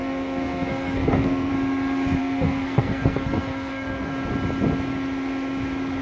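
Wind gusting over the microphone on the deck of a container ship at sea, over a steady machinery hum from the ship. The gusts come and go irregularly, most often in the middle of the stretch.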